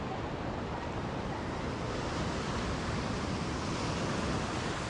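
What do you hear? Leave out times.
Ocean surf washing through the shallows, with a continuous rushing hiss over a low rumble and wind on the microphone.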